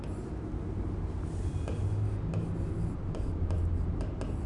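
Marker pen scratching and squeaking across a writing board as words are written out in short irregular strokes, over a steady low hum.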